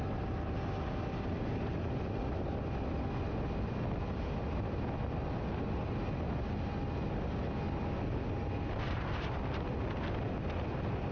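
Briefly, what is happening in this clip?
Steady rush of wind on the microphone over the Suzuki Access 125 scooter's single-cylinder engine held at full throttle, cruising near its top speed.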